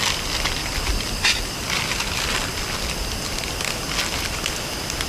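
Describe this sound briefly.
Crinkling and rustling of a plastic packet handled in short spells, with a small wood cooking fire crackling under a pan. Steady high-pitched shrilling in the background.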